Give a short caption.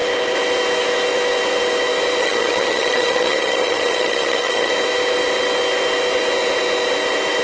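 Helicopter in a low hover: a steady whine of several high tones from the turbine and gearbox over an even hiss of rotor noise, unchanging throughout.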